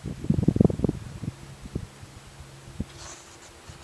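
Low rumbling bursts on the camera microphone, strongest in the first second and a half, then a couple of single thumps, over a faint steady hum.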